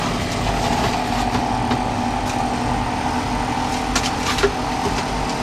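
A steady low mechanical hum like a running motor, with a few faint clicks and knocks of items being put into a drawer.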